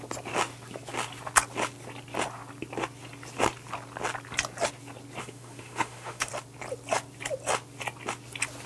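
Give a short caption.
A person chewing raw mullet sashimi wrapped in crisp white kimchi.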